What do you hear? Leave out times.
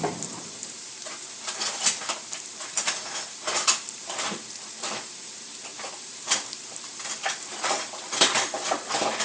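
Diced onion, carrot and jalapeño frying in hot cooking oil in a nonstick frying pan.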